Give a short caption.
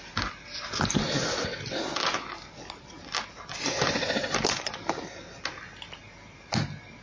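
Handling noise from a phone being picked up and propped back up: irregular rustling and scraping broken by sharp clicks and taps.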